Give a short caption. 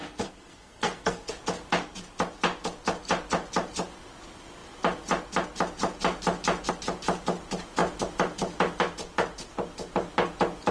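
A square-bladed kitchen knife chopping through cucumber onto a plastic cutting board, cutting it into thin strips.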